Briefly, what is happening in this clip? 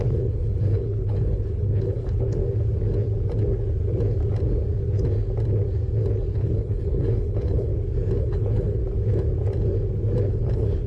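Steady low rumble of a road bike rolling over rough asphalt: tyre and road vibration carried into the handlebar-mounted camera, with light ticks from the road surface.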